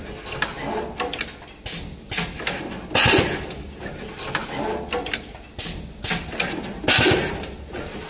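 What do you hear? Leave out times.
Automatic wire cutting, stripping, twisting and tinning machine running through its cycle. Its pneumatic grippers and slides clack and click.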